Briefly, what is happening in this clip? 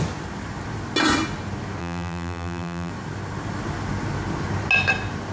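Kitchen clatter as a stainless-steel lid is put on a cooking pot: a heavy thump.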